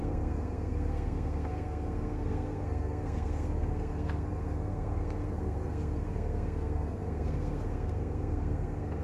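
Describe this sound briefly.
Steady low engine rumble.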